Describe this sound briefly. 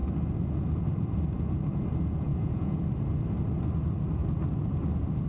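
Steady jet-engine and rushing airflow noise heard inside the cabin of a Boeing airliner climbing out after takeoff, loud and low-pitched.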